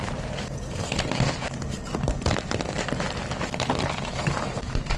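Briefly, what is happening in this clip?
Blocks of reformed gym chalk crunching and crumbling as fingers squeeze and break them: a dense, irregular run of small crackles with louder crunches here and there.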